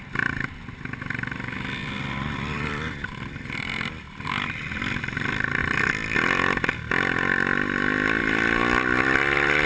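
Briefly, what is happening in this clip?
Two-stroke grass-track kart engine heard onboard under racing, its revs climbing on each straight and dropping back into the turns, over and over.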